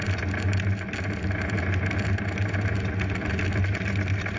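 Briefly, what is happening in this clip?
Steady low drone of a small race vehicle heard from on board as it drives the course, a constant hum with little change in pitch and road and rattle noise over it.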